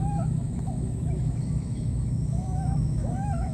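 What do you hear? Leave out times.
Baby monkey calling.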